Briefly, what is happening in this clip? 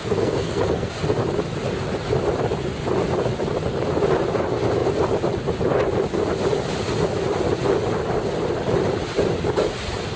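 Wind buffeting the microphone over the wash of waves.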